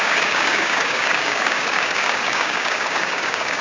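Crowd of spectators in the stands applauding a run-scoring hit, a dense steady clapping that slowly eases off.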